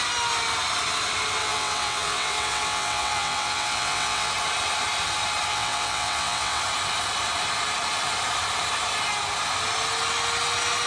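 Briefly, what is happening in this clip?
Handheld power tool and its dust extractor running continuously while cutting MDF.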